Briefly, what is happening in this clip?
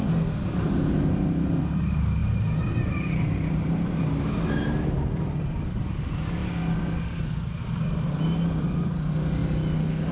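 Italika DT 125 motorcycle's single-cylinder four-stroke engine running on the road, its pitch climbing and dropping several times as the throttle opens and closes.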